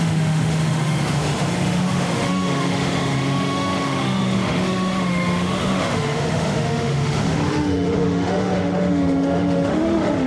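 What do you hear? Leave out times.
Lifted mega mud truck's diesel engine running hard under load through deep mud, pouring black exhaust smoke.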